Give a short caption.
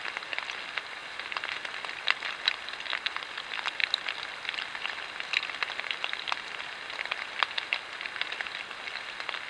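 Water drops pattering on leaves and forest litter: many small irregular ticks over a faint steady hiss.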